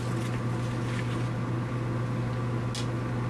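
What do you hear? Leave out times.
Airbrush air compressor running with a steady low hum. A few faint light clicks come over it.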